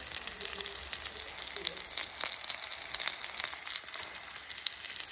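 Whole pompano fish sizzling and crackling as it fries in a pan, a steady spatter of tiny pops.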